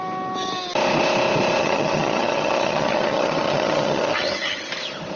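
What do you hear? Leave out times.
Handheld angle grinder with a sanding disc sanding the wooden slats of a cradle panel: a motor whine that dips and rises in pitch.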